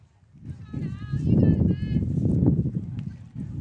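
Players' high-pitched voices calling and chanting at the ballfield between pitches, over a low rumbling noise. It starts about a second in and fades near the end.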